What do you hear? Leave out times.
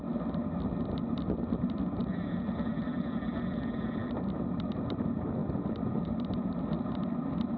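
Wind rushing over a camera microphone mounted on a road bike moving at about 21 mph, together with tyre noise on asphalt: a steady, loud rushing noise with scattered small knocks from the road.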